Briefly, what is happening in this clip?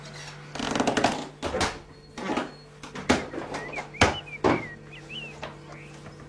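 Crockery being handled: plates and a lidded dish knocked and set down, a string of separate clinks and knocks.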